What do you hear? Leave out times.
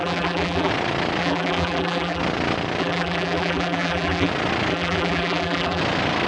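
Engine of a small motorized river boat (bangka) running steadily at speed and driving its propeller shaft, with water rushing along the hull.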